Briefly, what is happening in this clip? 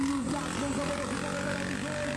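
Trail dirt-bike engines running at high revs as the bikes race round a dirt track.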